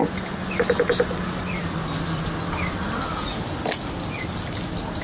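Mostly quiet, with small metal clicks and taps from parts of a Singer 1288 sewing machine being handled: a quick run of about five clicks around half a second in and a sharper single click about three and a half seconds in. Faint bird chirps sit behind.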